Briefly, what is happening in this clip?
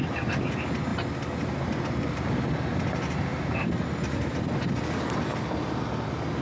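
A vehicle driving on a rough gravel road: a steady engine hum under the rumble of tyres on loose stones, with a few short knocks and rattles.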